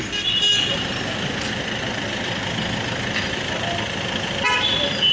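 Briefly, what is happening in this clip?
Street traffic: car engines revving as they drive past, rising and falling in pitch, with several short horn toots.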